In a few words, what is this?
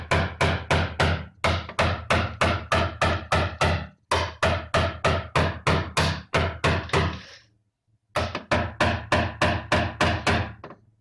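hammer tapping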